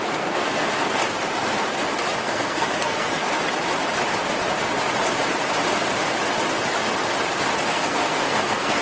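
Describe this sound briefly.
Steady heavy rain.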